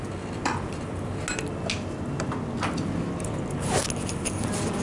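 A few sharp clicks and light knocks of small objects being handled at a lectern, the loudest about four seconds in, over a low steady hum.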